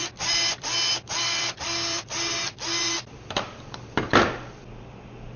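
PC motherboard speaker beeping a fast run of about seven short, buzzy beeps, about two a second, stopping after about three seconds: an error beep code from a computer that fails to boot. Then a click and a brief rustling knock as the board is handled.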